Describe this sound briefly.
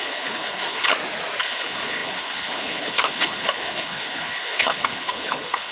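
Knife knocking on a wooden cutting board.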